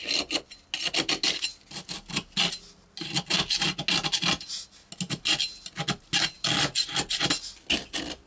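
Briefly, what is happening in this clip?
Flat steel scraper scraping thick, flaking rust off the rusted tubular body of a 1920s kitchen scale: a crunchy scraping in repeated strokes with short pauses.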